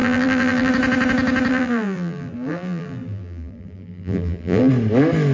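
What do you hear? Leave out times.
2022 Yamaha XSR900's 889 cc inline-three, breathing through an aftermarket exhaust, being revved while parked: quick blips.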